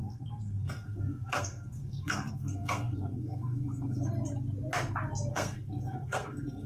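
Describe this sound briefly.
Kitchen knife slicing onion on a ceramic plate: sharp, irregular clicks of the blade striking the plate.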